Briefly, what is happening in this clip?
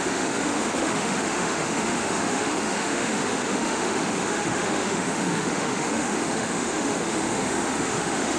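Mountain river rushing and splashing over boulders in shallow white-water rapids, a steady, even rush of water.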